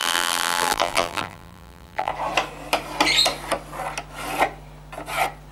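Corded electric drill running as it screws a side piece onto the pine shelf, loud and cutting off abruptly about a second in. Then scattered knocks, clicks and scraping as the wooden pieces are handled.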